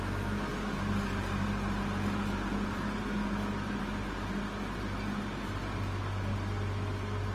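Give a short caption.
Front-loader tractor's engine running at a steady speed as the tractor backs slowly away.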